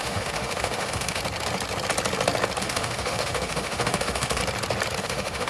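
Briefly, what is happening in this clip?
A 22-needle circular knitting machine being turned by hand, its plastic needles clattering steadily as it knits round after round.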